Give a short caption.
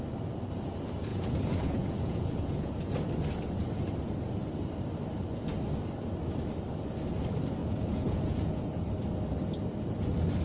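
Inside the cab of a Scania G460 truck under way: its 13-litre straight-six diesel runs steadily under a constant rumble of tyres on a wet road.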